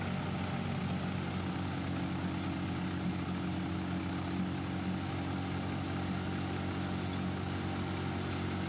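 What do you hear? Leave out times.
Four-fan multi-crop cutter thresher running steadily under load: a constant mechanical drone with a low hum.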